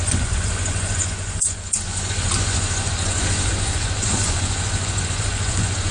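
Beef croquette deep-frying in oil in an electric deep fryer's wire basket: faint, steady sizzling and bubbling with small crackles, and two sharp pops a little under two seconds in.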